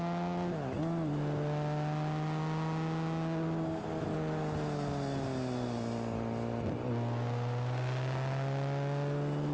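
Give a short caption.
BMW K1600GT's inline six-cylinder engine running under way with a steady, smooth note.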